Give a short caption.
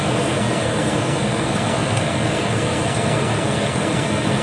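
Steady low rumble and hiss of a glass-lidded pot of curry meat and vegetables cooking at a simmer.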